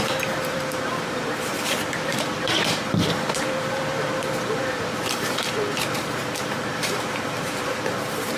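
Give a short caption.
Plastic top-loader card holders handled and set down on a table: a scattering of sharp clicks and taps.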